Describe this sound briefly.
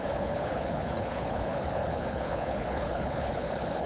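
River water rushing over a small waterfall and a cobbled stone weir: a steady rush of falling water.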